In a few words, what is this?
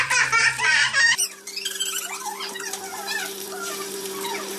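laughter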